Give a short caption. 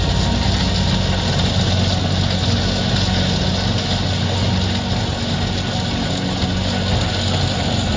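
Kubota DC70 Plus combine harvester's diesel engine running steadily with a deep drone while the machine harvests rice.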